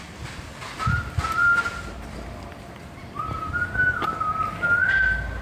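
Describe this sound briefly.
A person whistling a short tune in three phrases of held notes that step up and down.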